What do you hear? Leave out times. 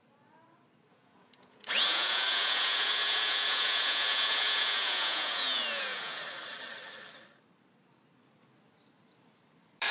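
Electric drill, clamped down as a makeshift lathe, spinning a wooden chopstick in its chuck.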